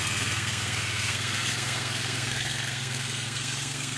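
John Deere Gator utility vehicle's engine running at a steady, even pitch as it drives along towing a trailer.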